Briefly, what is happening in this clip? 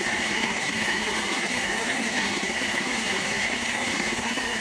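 Small vintage tractor engine running steadily under load as it tows a loader wagon through mown grass, with the wagon's pickup and conveyor floor running.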